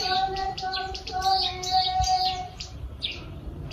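Birds chirping repeatedly, with a voice holding a few long, level notes through the first three seconds or so.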